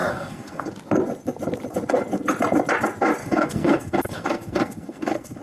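Hollow steel pole of an audio stand being twisted by hand onto its mounting bolt in the base shelf: a run of quick, irregular scraping clicks, several a second.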